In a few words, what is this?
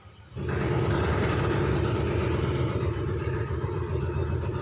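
rumble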